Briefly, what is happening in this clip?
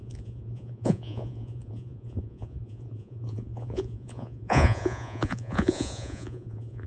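Close-up mouth sounds of someone sipping and swallowing iced tea.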